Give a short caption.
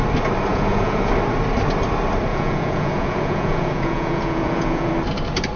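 Case IH Magnum 7140 tractor's six-cylinder diesel engine running steadily while driving, heard from inside the cab.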